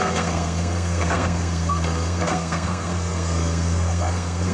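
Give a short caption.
Komatsu PC210-10 excavator's diesel engine running steadily.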